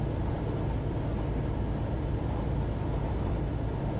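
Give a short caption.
Steady low drone of a semi-truck's engine and tyres at highway speed, heard from inside the cab.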